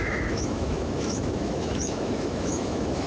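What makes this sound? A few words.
bird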